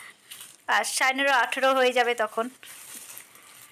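Speech: one voice talks for about two seconds, starting about a second in. There is only quiet room sound around it.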